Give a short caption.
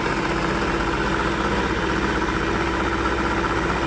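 Electric hand mixer running, its beaters whisking runny egg-yolk batter in a glass bowl.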